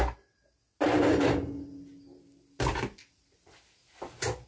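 Kitchen clatter: four separate knocks of things being set down and moved, the loudest about a second in with a short ringing tone after it.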